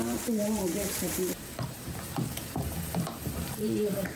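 Cooking pots on a gas stove being stirred: a steady sizzle and bubbling, and from about one and a half seconds in, a metal ladle knocking and scraping against a steel pan about three to four times a second.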